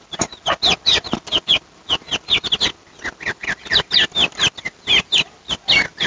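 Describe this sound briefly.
A small flock of backyard chickens, young white broilers and hens, peeping and clucking quietly while they forage. Short, high calls come in quick runs all the way through.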